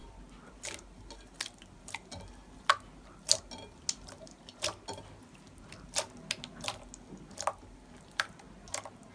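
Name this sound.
slime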